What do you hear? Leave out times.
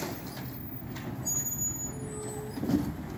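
Automated side-loader garbage truck running.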